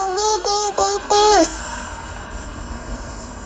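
High-pitched singing voice holding a nearly level note in several short syllables, stopping about one and a half seconds in; then a low steady hiss.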